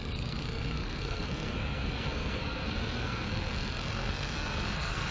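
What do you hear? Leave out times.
Two race cars at full throttle side by side, heard from a camera mounted outside one of them: a steady rush of wind over the microphone with the engines droning underneath.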